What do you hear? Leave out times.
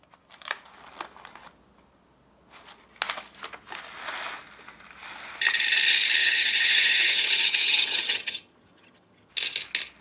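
Handling sounds from a plastic toy popcorn maker and its dry popcorn kernels.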